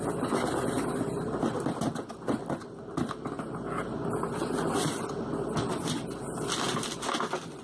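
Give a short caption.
Cardboard shipping box being rummaged through and a boxed figure worked out of it: cardboard scraping and rustling, with scattered knocks and taps.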